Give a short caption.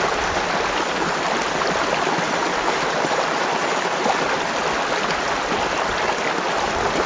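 Shallow rocky creek running over stones: a steady rush of flowing water.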